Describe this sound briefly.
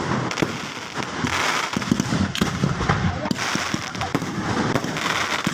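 Fireworks going off in an unbroken barrage: many bangs in quick succession over a steady crackle and hiss from fountains and bursting shells.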